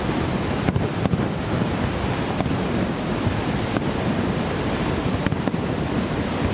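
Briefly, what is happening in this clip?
Steady rush of a large waterfall's falling water, Niagara Falls, with a few faint scattered clicks.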